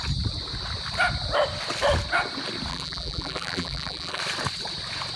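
A dog barking a few times about a second and a half to two seconds in, over a steady high-pitched insect drone and low rumbling noise; the drone cuts off shortly before the end.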